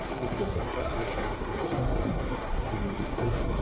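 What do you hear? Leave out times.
Outboard motor running steadily at trolling speed with a high whine over water noise.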